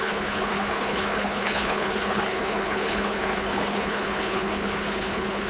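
A steady electrical-sounding hum with a few faint, short high chirps, one about one and a half seconds in and another near the end.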